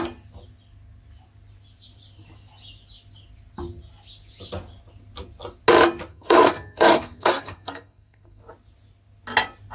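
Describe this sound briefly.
Scattered sharp knocks and clicks of a small hand press and steel drift pushing the old ball bearing out of the plastic end cap of a Mercedes auxiliary heater water pump.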